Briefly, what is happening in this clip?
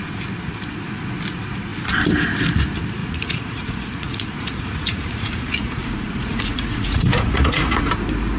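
Small plastic and metal parts of a GHD Platinum hair straightener being handled and pressed together: scattered light clicks and rattles.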